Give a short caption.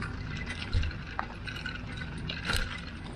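Bicycle in motion: irregular light clicks and rattles from the bike over a low rumble of tyre and wind noise, with a few louder knocks.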